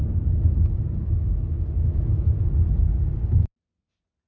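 Steady road and engine noise inside a moving car's cabin, a low rumble that cuts off suddenly about three and a half seconds in.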